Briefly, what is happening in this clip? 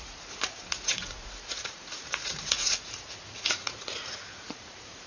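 A small folded slip of notebook paper being unfolded by hand: faint, scattered paper crinkles and rustles.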